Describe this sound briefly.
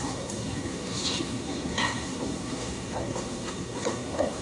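Wooden spatula knocking and scraping against a non-stick pan as boiled mashed potato is broken up and mixed into fried spice masala.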